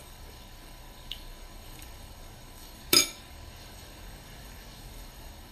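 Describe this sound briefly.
A metal spoon clinking against a ceramic bowl and plate at a meal.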